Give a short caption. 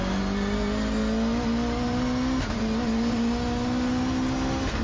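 Nissan Silvia S15 time-attack car's engine heard from inside the cockpit under hard acceleration.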